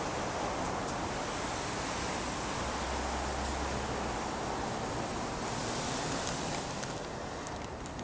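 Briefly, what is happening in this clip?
Steady road-traffic noise from a busy multi-lane street.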